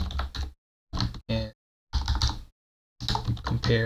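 Typing on a computer keyboard, the keys clicking in several short bursts with silent gaps between them.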